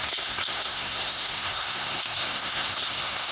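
Chicken, vegetables and mushrooms sizzling steadily in a hot frying pan, a constant hiss with a few faint pops.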